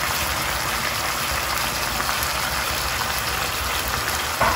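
Chicken legs and thighs sizzling in butter and their own juices in a frying pan: a steady, even crackling hiss. A short louder knock comes near the end.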